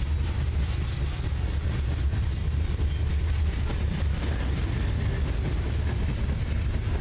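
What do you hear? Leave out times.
Freight cars of a Herzog ballast rock train rolling past close by: a steady low rumble of steel wheels on rail, with occasional sharp clacks.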